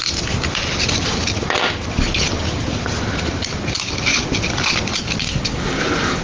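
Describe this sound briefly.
Small plastic clicks, snaps and scrapes as the covers are worked off GM PCM wiring-harness connectors by hand.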